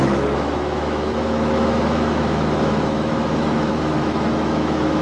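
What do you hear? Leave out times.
Cessna 172's propeller engine heard inside the cabin, running at low power as the plane settles onto the runway.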